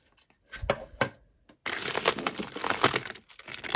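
A hand rummaging through a tub of mixed costume jewellery, with beads, chains and metal pieces clinking together: a few clicks about a second in, then a dense rattle for about two seconds.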